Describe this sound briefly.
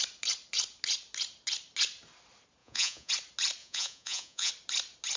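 Emery board sanding the edge of a piece of hard, heat-cured Ranger Quick Cure Clay.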